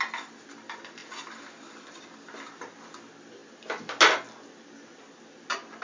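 Scattered handling clicks and knocks as scissors are set at an angle in a homemade sharpening jig, with one louder knock about three and a half seconds in.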